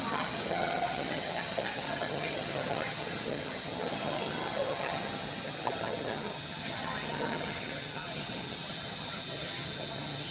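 Ambience of a large indoor arena: faint, indistinct talking over a steady high hum from the hall, with one short knock about six seconds in.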